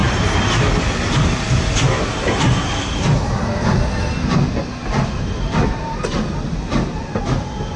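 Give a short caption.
Norfolk and Western 611, a J-class 4-8-4 steam locomotive, and its passenger coaches rolling past close by: a rumble with a run of wheel clanks and clicks over the rail joints.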